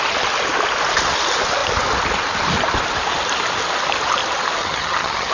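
Shallow rocky stream running over stones, a steady babble of water.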